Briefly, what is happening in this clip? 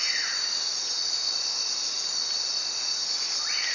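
Night insects of the tropical rainforest.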